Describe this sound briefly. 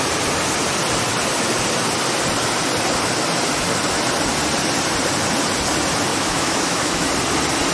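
Steady rush of a waterfall pouring over tiered rock ledges.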